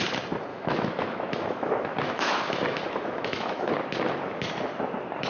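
Fireworks going off: a dense, continuous crackling cut by sharp bangs, several a second.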